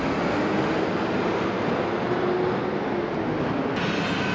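Steady rumble of fire trucks' diesel engines idling close by, with a faint tone that drifts slightly in pitch.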